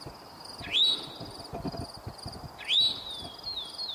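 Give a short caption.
Eastern towhee singing.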